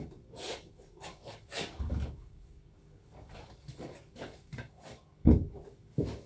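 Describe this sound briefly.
A car's front bumper being handled and fitted to the car.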